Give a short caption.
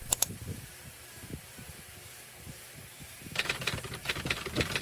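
Hands handling a small box.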